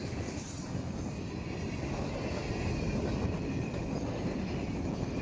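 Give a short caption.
Freight train cars rolling past at close range: a steady loud rumble and clatter of steel wheels on the rails.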